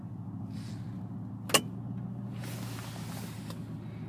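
Subaru Forester idling steadily, heard from inside the cabin, with one sharp click a little under two seconds in, typical of an overhead-console light switch being flicked. A brief rustle follows about a second later.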